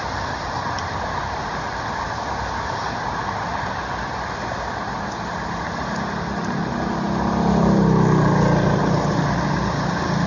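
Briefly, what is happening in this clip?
Road traffic: vehicles passing steadily.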